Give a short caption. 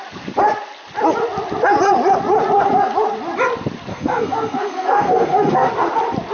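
Puppies whining and yipping: a run of high, wavering cries, some drawn out and some short.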